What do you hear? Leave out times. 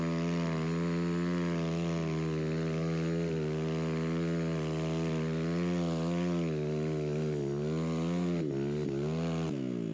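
Single-cylinder four-stroke engine of a big-bore Kawasaki KLX170RF dirt bike with a BBR D3 exhaust, held at high revs as it pushes through deep powder snow. The pitch wavers up and down all the way through.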